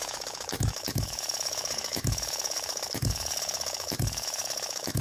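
Miniature hit-and-miss petrol engine running, firing with a sharp pop about once a second and coasting between, with a fast light mechanical ticking underneath. A light knock is still there, which the owner puts down to wear at the small end of the conrod.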